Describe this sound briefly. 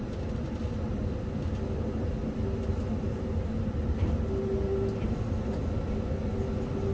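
Cab interior of an EF63 electric locomotive rolling slowly downhill.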